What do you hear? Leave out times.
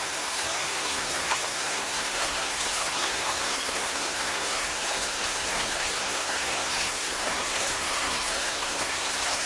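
Water of a small river spilling over a low rocky ledge and churning below: a steady, hissing rush of splashing water, mostly high-pitched with little low rumble.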